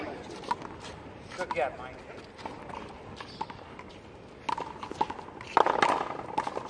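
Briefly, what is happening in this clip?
A small rubber ball struck with paddles and smacking off a concrete wall during a one-wall paddleball rally.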